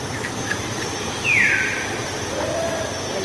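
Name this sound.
insects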